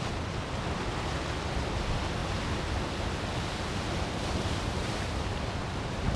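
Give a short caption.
Ocean surf washing and breaking over a rocky lava shoreline, a steady rush with wind on the microphone adding a low rumble.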